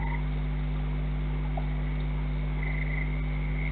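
Steady low hum, with faint short animal calls held at one high pitch at the start and again near the end, and a brief chirp shortly after the first call.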